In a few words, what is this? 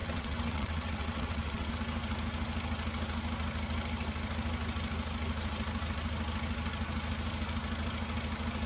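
engine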